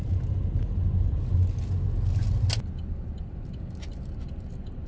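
A car's low engine and road rumble close by, loudest for the first three seconds and then easing off, with a sharp click just before it eases.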